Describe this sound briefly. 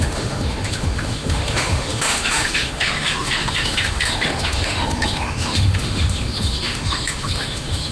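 Background bird chirping.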